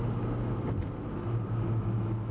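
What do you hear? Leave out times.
Steady road and engine noise inside a moving car's cabin at freeway speed: a low drone with tyre rumble and hiss.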